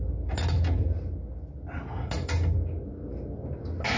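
Ratchet wrench cranking a leaf-spring spreader on a Model A Ford's transverse spring, giving a few separate metallic clicks and clanks, the last a short cluster near the end, as the spring is spread to take a new shackle.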